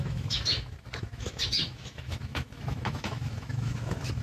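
Calf suckling at a cow's udder: wet sucking and smacking sounds, with a few short high chirps over them.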